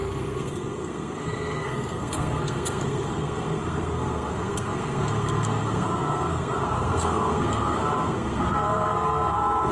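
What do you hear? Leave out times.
Steady background rumble of motor traffic, with a few light metallic clicks of a hand wrench on the cylinder head bolts.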